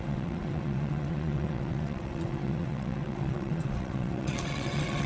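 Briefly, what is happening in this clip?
Steady low hum of an Airbus A321's engines and airframe heard inside the passenger cabin as the jet taxis.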